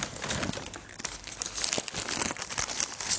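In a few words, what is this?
paper wrapper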